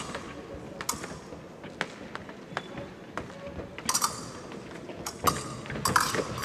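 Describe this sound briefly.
Épée blades clinking and scraping against each other while the fencers' feet stamp and slide on the piste, making sharp, irregular clicks and knocks in several small clusters.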